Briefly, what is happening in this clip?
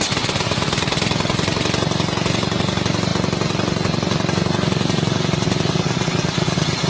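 Small electric-motor drill rig boring horizontally into rock: a hiss.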